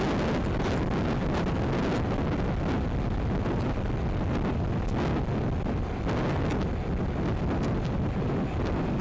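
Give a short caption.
Wind buffeting the microphone of a motorcycle-mounted camera at road speed, with the motorcycle's engine running underneath.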